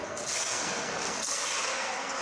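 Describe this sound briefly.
Ball hockey game noise with players' voices.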